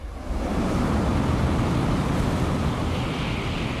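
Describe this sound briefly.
Sanyo Shinkansen bullet train passing through a station at very high speed without stopping.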